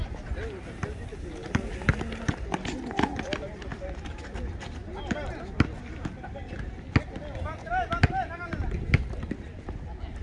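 Outdoor pickup basketball on an asphalt court: a basketball bouncing in sharp, separate thuds, with running footsteps and the indistinct voices of players and onlookers.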